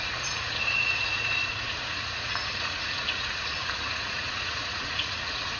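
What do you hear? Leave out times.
Steady hiss, with a few faint, brief tones now and then and a couple of small knocks.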